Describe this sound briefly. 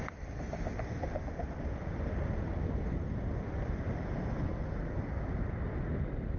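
Wind buffeting an action camera mounted outside on a car's roof, mixed with road and traffic noise as the car drives through city streets.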